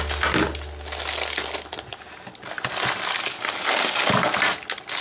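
A clear plastic glove packed with water beads crinkling and crackling as it is squeezed, with scattered clicks, louder about four and a half seconds in as the beads spill out into the bowl.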